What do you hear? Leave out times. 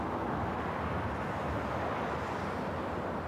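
A steady wash of distant city traffic noise.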